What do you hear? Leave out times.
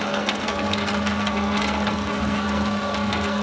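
Small flat-die biomass pellet mill running under load, pressing out pellets: a steady mechanical hum with a few held tones and a dense, fine clicking.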